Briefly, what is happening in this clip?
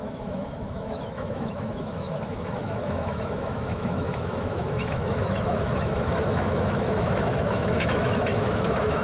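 Narrow-gauge steam locomotive running past close by, its rumble growing louder.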